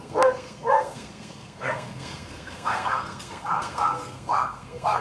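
Pet dogs barking in a series of short barks, coming faster toward the end.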